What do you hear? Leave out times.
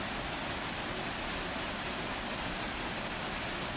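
A waterfall's falling water rushing loudly and steadily at close range.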